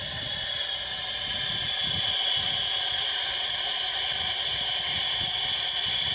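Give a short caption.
Radio-controlled model F-15 jet's engines running with a steady high-pitched whine.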